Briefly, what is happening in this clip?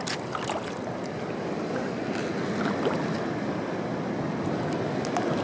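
Water splashing and sloshing as a crowd of sea turtles jostle and feed at the surface.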